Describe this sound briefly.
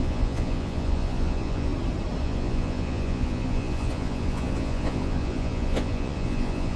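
Airliner flight-deck noise in flight.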